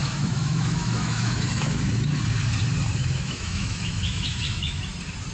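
Outdoor ambience on an open balcony: a steady low rumble, with a short run of faint high chirps about four seconds in.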